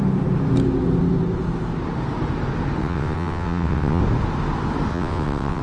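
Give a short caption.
Steady rumble and hiss of street traffic on wet roads.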